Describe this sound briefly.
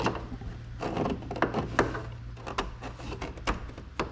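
Irregular clicks and light knocks of a thin tool and fingers working around a Lippert screwless RV door window frame, pressing in to release its hidden retaining clips.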